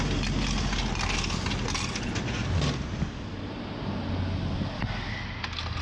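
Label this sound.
street ambience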